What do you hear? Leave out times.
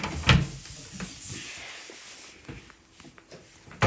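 Rummaging inside a bathroom cabinet.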